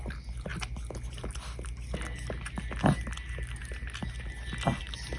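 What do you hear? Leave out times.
Mother dog licking and mouthing at her newborn puppy's birth sac: soft wet licks and mouth clicks.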